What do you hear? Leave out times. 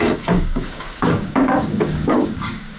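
Irregular knocks, clatter and scraping of hard objects being handled.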